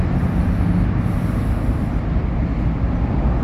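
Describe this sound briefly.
Outdoor ambience: a steady low rumble.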